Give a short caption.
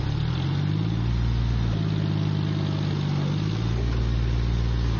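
John Deere 5036D tractor's three-cylinder diesel engine working hard, with its rear wheels in deep mud and a loaded soil trolley behind.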